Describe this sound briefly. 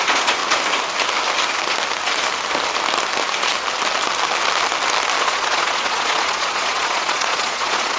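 Steady rain falling, a dense even hiss of countless close drop ticks.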